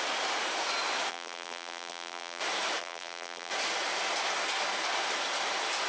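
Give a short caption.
Steady running noise of a JR Central 311 series electric train standing at the platform with its pantograph up and onboard equipment running.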